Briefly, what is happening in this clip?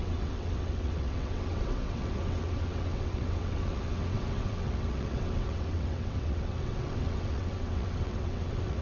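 Comco Ikarus C42 microlight's engine and propeller running steadily, heard inside the cockpit with the rush of wind around the airframe.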